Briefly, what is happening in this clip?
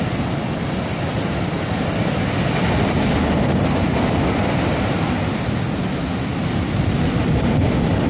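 Atlantic surf breaking on a sandy beach.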